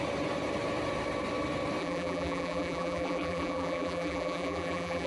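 A large engine lathe running without cutting: a steady mechanical hum with a steady whine from its drive.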